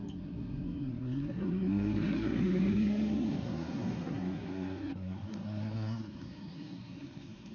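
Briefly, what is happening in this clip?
Bugatti supercar engines driving past. One engine revs up.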